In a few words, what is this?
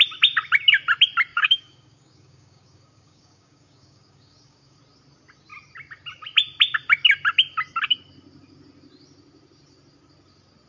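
bulbul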